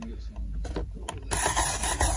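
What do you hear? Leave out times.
A stiff paintbrush scrubbing dry pastel chalk powder into the ribbed plastic roof of an HO scale model boxcar: a steady scratchy rubbing, broken by a few short pauses.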